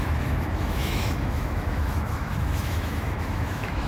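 Steady low rumble of road traffic, with a brief hiss about a second in.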